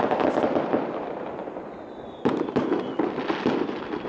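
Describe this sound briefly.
Aerial firework shells bursting.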